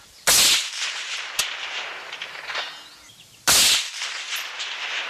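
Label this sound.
rifle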